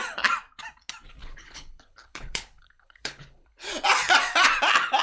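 People laughing in short bursts over a voice call, louder near the end.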